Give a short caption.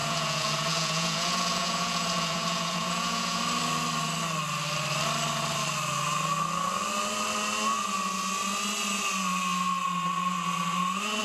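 Eachine Wizard X220 racing quadcopter's brushless motors and propellers whining, picked up by its onboard camera, the pitch rising and falling with the throttle.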